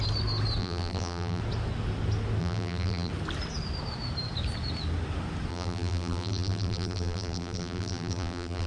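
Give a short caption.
Songbird singing.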